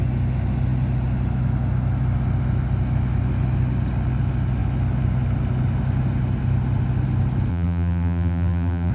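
Engine of a sand-dredging pump running steadily at a constant speed, a deep even drone.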